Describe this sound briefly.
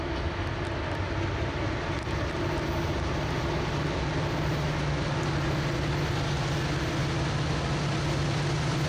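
Norfolk Southern diesel freight locomotives approaching on a manifest train.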